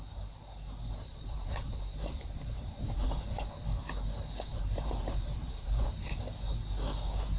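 Computer keyboard keys clicking at an irregular pace as a username is typed, over a low steady hum.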